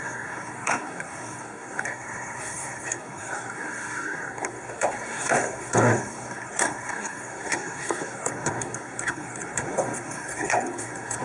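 Light metallic clicks and taps from handling and fitting pad retainer pins and clips on a Toyota Tacoma's disc brake caliper: a single sharp click about half a second in, a few louder knocks around the middle, then a run of small quick ticks near the end.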